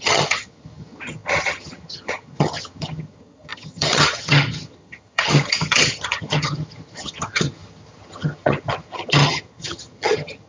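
Cardboard shipping case being torn open by hand: flaps and tape ripped and cardboard scraped and rustled in irregular bursts, then the sealed boxes inside slid out.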